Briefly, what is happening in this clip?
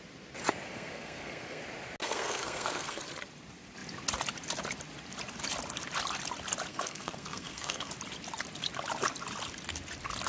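Cabbage wedges being washed by hand in a pot of water: irregular sloshing and splashing, with water trickling and dripping back into the pot.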